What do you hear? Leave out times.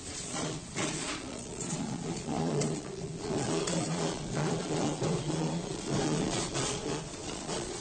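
Steel spoon scraping and knocking against a steel kadhai while flattened rice (poha) is stirred and tossed, in irregular strokes throughout.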